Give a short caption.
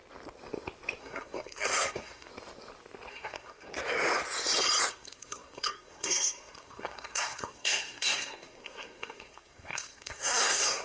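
Close-up eating sounds: instant noodles being slurped from a fork and chewed, with bites of fried chicken wing, in irregular bursts with small wet clicks between them.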